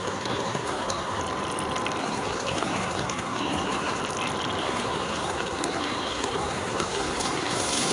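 Tofu cubes, wet with teriyaki sauce, sizzling and crackling in hot oil in a frying pan. The sizzle grows a little louder near the end as more cubes go into the pan.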